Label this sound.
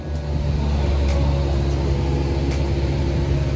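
aircraft engine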